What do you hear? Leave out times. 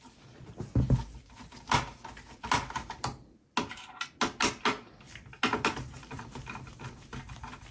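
A screwdriver loosening the screws of a desktop PC's CPU heatsink gives irregular sharp clicks and small metal taps, with brief pauses between bursts.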